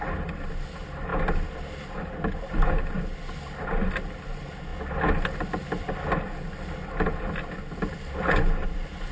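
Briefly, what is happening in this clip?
Committee motorboat running through choppy water: a steady engine drone under the rush of water.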